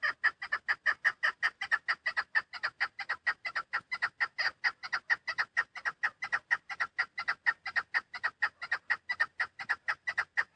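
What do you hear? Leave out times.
Female chukar partridge calling.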